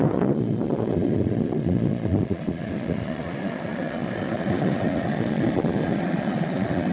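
Tatra KT8D5 articulated tram approaching and passing close by: a steady rumble of steel wheels on the rails, with a faint high electric whine above it.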